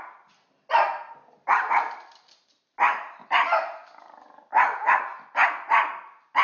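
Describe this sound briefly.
Small dog, a Yorkshire terrier, barking over and over in short runs of two or three barks with brief gaps between.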